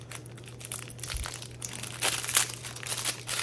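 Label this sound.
plastic bag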